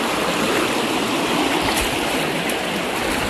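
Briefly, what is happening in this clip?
River water rushing steadily over rocks in a fast shallow current, with a few faint low bumps.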